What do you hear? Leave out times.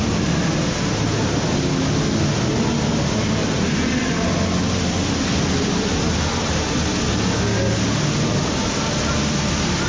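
Steady rush of water in a boat dark ride's channel and cascades, a constant loud hiss with faint snatches of voices underneath.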